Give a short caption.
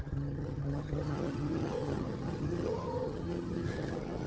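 Electric motor of a Bomb Moto B2 electric dirt bike whining under throttle while riding a trail.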